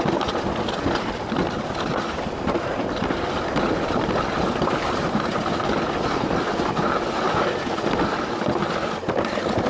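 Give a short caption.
Alpine slide sled running down the chute: a steady rattle and scrape of the sled on the track, full of small knocks and clicks.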